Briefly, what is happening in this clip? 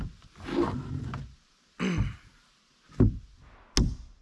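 Claw hammer driving nails into pine 2x4 framing: a series of sharp blows in quick runs of three or four.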